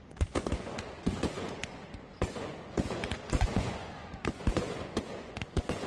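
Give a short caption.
Aerial fireworks shells bursting in quick succession.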